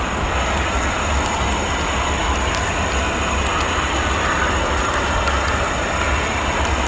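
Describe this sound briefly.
Steady drone of jet aircraft on an airport apron, even throughout, with a strong low rumble underneath and a thin steady high whine.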